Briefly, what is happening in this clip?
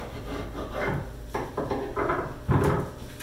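Irregular knocks and scrapes of a kitchen knife on a cutting board as a bell pepper is cut.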